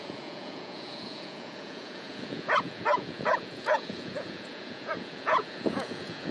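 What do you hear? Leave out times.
A dog barking.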